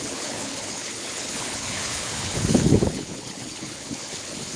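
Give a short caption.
Heavy thunderstorm downpour: rain falling in a steady, dense hiss.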